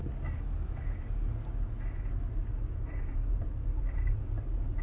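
Wind rumbling on the microphone of a camera riding on a moving bicycle, with a few short high chirps about once a second.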